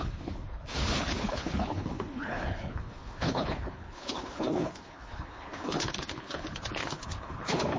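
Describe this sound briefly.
Rubbish being rummaged through in a bin: repeated knocks, clatter and rustling as items are pushed about.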